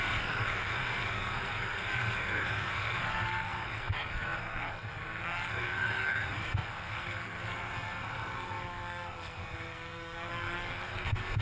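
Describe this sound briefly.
Snowmobile engine running ahead while towing a skier on a rope, its pitch rising and falling with the throttle.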